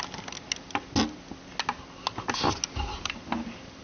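Handling noise from a camcorder being adjusted by hand close to its built-in microphone: a string of small, irregular clicks and taps, the sharpest about a second in.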